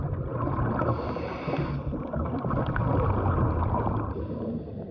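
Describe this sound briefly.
A diver breathing underwater.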